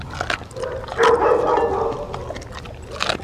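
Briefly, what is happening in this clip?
A Kelpie–German Shepherd mix dog chewing and crunching raw meat close to the microphone, with sharp, irregular crunches throughout.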